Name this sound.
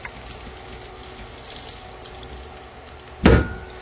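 soap cutter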